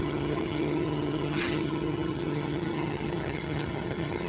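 Kobelco SK200 hydraulic excavator's diesel engine running steadily with a held whining tone as the bucket digs in a muddy, flooded ditch. A single sharp knock comes about one and a half seconds in.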